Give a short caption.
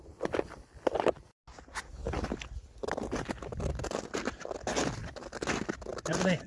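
Footsteps in snow, a person walking steadily.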